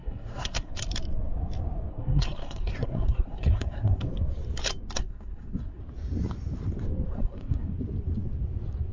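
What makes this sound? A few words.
wind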